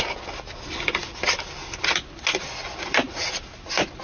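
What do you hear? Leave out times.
Cardstock paper and adhesive tape being handled and pressed by hand: scattered, irregular crinkles and light taps.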